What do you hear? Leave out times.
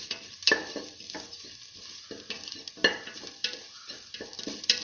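Sliced shallots sautéing in oil in a steel pot.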